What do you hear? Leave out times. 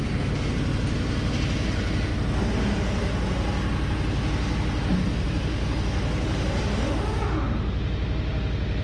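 A large truck engine running steadily.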